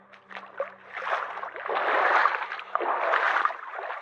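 Feet wading into a shallow, rocky creek, the water sloshing and splashing with each step, with louder surges about two seconds and three and a half seconds in.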